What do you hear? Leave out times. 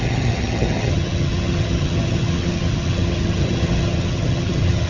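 Jet aircraft engines running in flight, a steady dense rumble.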